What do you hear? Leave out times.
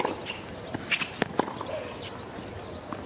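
Tennis rally on a hard court: a ball struck back and forth by racquets.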